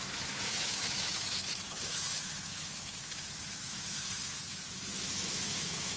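Garden hose spray nozzle on a shower pattern spraying water into a plastic bucket packed with cedar branches: a steady rushing hiss that starts abruptly.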